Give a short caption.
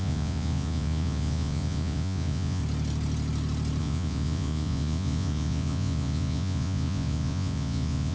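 The engine of a 1956 GMC pickup running at a steady idle.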